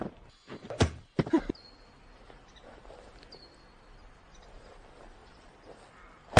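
Thuds of a person and padded foam pillars hitting a crash mat: two about half a second in, then a lull with faint outdoor noise, then a sharper, louder pair of thuds near the end.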